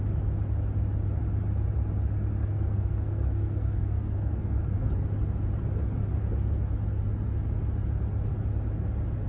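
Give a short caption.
An old car's engine and road noise heard from inside the cabin while driving at speed: a steady, even low drone with no misfires or changes. The engine is running smoothly in the thin mountain air.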